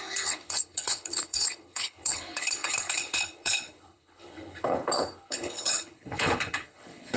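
A metal spoon scraping and tapping against a ceramic dish and a cooking pot: a quick run of clinks, some of them ringing briefly, then a few heavier knocks in the second half after a short pause.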